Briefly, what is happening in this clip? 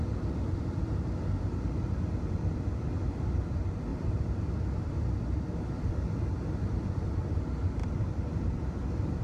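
Airbus A320 cabin noise heard from a window seat beside the wing in flight: the steady, deep rush of the jet engines and airflow, unbroken throughout.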